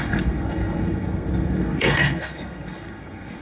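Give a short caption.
Metal spoon scraping and clinking against a ceramic plate while scooping up rice.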